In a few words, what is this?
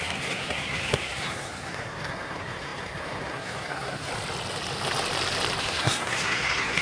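swimming pool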